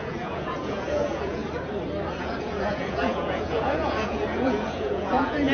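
Crowd chatter in a busy indoor hall: many people talking at once, with one nearer voice toward the end.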